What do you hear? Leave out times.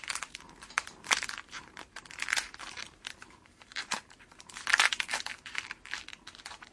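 Crinkly plastic Shopkins blind bag being torn open and handled, in irregular bursts of crackling and tearing.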